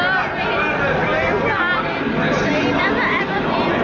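People talking and chattering in a large, echoing railway station, with voices overlapping throughout.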